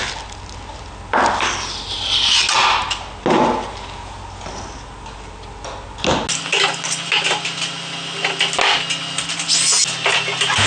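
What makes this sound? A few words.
clamps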